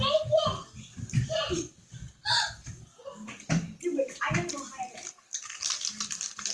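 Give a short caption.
Household voices, including children's, talking in the background over close-up eating and handling noises.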